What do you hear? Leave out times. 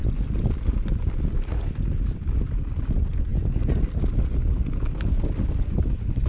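Wind buffeting an action camera's microphone on a fast mountain-bike descent, with the tyres running over loose dirt and many small clicks and rattles from the bike over the bumps.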